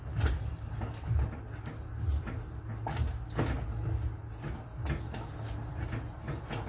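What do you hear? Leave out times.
Silicone spatula stirring a saucepan of thick brigadeiro mixture, with irregular scrapes and light knocks against the pan, over a steady low hum. The brigadeiro is being cooked toward piping consistency.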